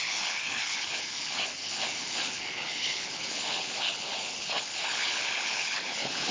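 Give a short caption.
High-pressure washer spray hissing steadily as water is jetted onto a car's rear glass and tailgate, rinsing off the soap foam.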